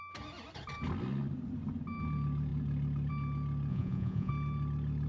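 2014 SRT Viper GTS's 8.4-litre V10 started from inside the cabin: a short crank, the engine catching about a second in with a brief flare of revs, then settling into a steady loud idle. A dashboard warning chime beeps about once a second over it.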